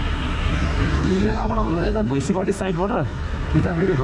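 Steady road-traffic rumble and hiss from a busy multi-lane road, with a person's voice talking over it from about one and a half seconds in.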